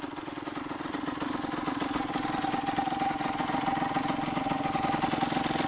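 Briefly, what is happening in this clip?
Honda CR85 two-stroke single-cylinder engine running steadily at around idle through its stock exhaust.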